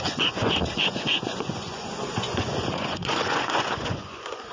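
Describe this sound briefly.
Clear plastic sheeting rustling and crinkling as it is handled over an open beehive's frames, with honeybees buzzing.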